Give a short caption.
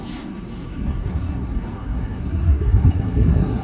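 Large, dry zucchini leaves diseased with powdery mildew being torn and snapped off the plants by hand: rustling and crumpling foliage with many scattered sharp snaps.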